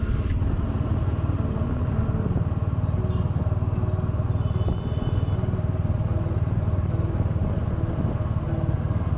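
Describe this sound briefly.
Royal Enfield Hunter 350's single-cylinder engine running through its stock exhaust while riding in city traffic. Vehicle horns toot several times.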